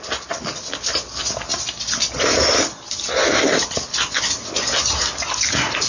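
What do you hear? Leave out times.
Close-up eating sounds of spicy mixed noodles: several loud, sudden slurps of noodles, with wet chewing and smacking mouth sounds between them.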